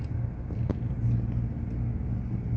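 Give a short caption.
Mother cat purring steadily, a low, continuous rumble that swells and eases with her breathing, with faint scattered clicks from newborn kittens suckling at her belly.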